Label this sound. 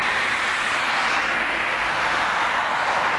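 bird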